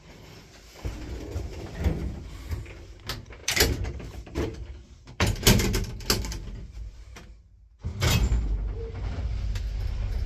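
Doors of an old IFMA T142 traction lift being shut by hand: knocks and clatters as the car's two wooden door leaves are pulled together, the loudest about three and a half and five and a half seconds in. About three-quarters of the way through, a steady low hum starts and holds: the lift running.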